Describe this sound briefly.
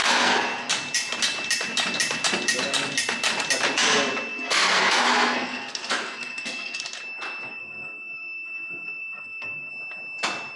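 Quick run of metallic clicks and knocks from hands working a switchgear panel's breaker mechanism.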